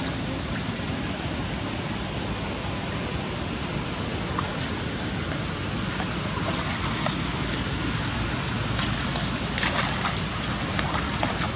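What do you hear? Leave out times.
Water splashing and sloshing as a macaque wades and swims through shallow floodwater.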